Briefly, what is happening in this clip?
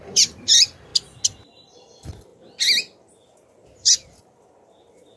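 Female double-collared seedeater (coleiro) calling.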